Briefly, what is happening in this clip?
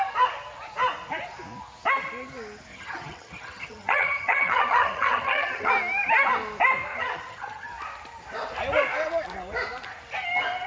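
A pack of hunting dogs yelping and baying on the chase of a wild boar, many short high cries overlapping.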